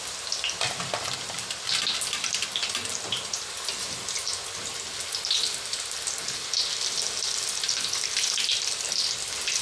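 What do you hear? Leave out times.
Fish-tofu wontons deep-frying in hot oil in a wok.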